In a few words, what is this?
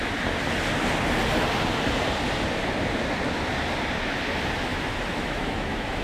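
rain and traffic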